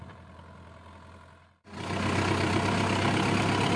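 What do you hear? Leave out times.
Sonalika DI 750 diesel tractor engine running steadily while pulling a heavily loaded trolley, slowly growing fainter.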